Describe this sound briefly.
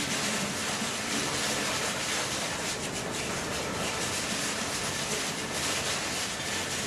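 SSI Dual-Shear M100 twin-shaft shear shredder cutting up car and truck tires: a loud, steady grinding clatter of rubber being sheared and chunks tumbling, without a break.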